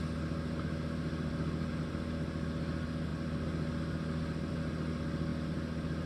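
Room exhaust fan running with a steady, even hum.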